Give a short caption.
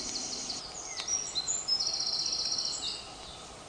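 Woodland birdsong: several small birds singing.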